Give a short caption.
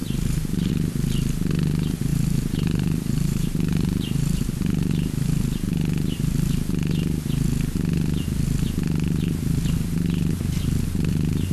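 Domestic cat purring steadily, close up, the low rumble swelling and fading in an even rhythm with each breath in and out.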